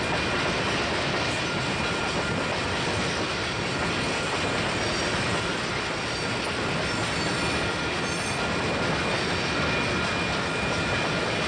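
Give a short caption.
Freight train of covered hopper cars rolling past at close range: a steady rumble and clatter of steel wheels on the rails, with a thin, steady wheel squeal.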